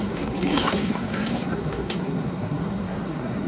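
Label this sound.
water basin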